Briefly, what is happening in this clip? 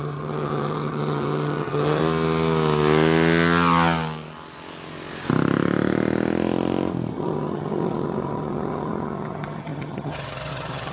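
Dirt bike engines revving and riding past in several spliced clips: the pitch climbs and falls with the throttle and the passes, and the sound breaks off abruptly a few times.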